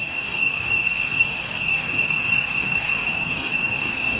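Steady high-pitched insect drone, one unchanging tone with fainter overtones, over a low rumble that slowly grows louder.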